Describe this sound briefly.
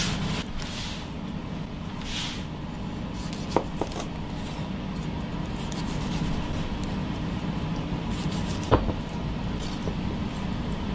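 Tableware being handled on a cutting board: scattered knocks and clinks of a ceramic plate and utensils, some ringing briefly, over a steady low hum.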